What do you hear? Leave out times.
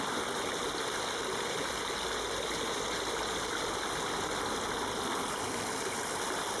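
Water jets spraying from a perforated bamboo pipe and splashing into a shallow spring-fed stream, a steady rushing patter.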